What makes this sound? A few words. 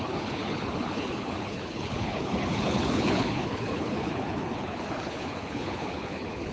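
ocean waves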